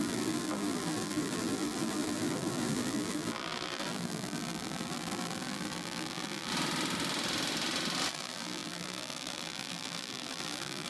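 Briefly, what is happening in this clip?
Pneumatic rivet guns hammering red-hot steel rivets into a ship's steel bottom plating, a loud, steady, rapid hammering that goes on without a break.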